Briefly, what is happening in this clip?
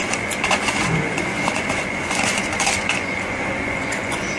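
Irregular sharp clicks and crackles from snack pieces being picked out of a thin plastic tray and eaten.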